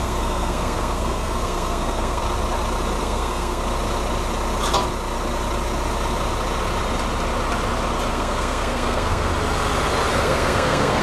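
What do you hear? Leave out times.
Heavy diesel engine idling steadily.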